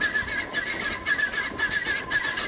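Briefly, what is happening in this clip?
Sardinian narrow-gauge 2-6-2T steam tank locomotive working hard on a steep climb.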